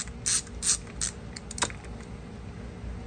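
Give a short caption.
Hand socket ratchet clicking as it backs off the last nut holding the starter on an outboard motor. A few light tool clicks come first.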